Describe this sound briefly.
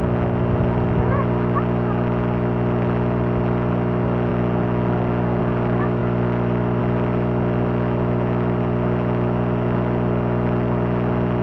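A steady, unchanging droning hum made of many tones stacked together, with no change in pitch or level.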